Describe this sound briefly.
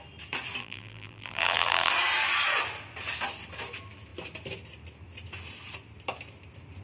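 Metal putty knife scraping white wall putty across a rough cement-plastered wall.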